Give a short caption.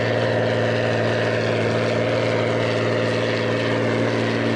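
A John Deere 8520T track tractor's 8.1-litre diesel engine running steadily under load as it pulls a reel disk through the soil, a continuous loud drone.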